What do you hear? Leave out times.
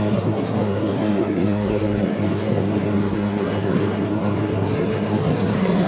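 Engines of 2.5-litre class racing hydroplanes running hard on the race course, a loud, steady, many-toned drone.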